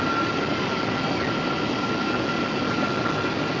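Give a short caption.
Jet airliner's turbofan engine and airflow heard inside the cabin during the approach to land: a steady rushing noise with a constant high-pitched whine.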